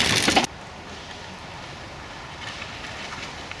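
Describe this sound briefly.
Mountain bikes coming down a dirt trail and past close by, one after another, with tyres on the dirt and the bikes rattling.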